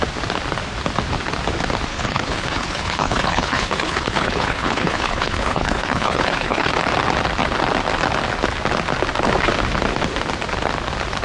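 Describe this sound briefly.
Steady rain falling, with many sharp ticks of close drops hitting a surface over a continuous hiss.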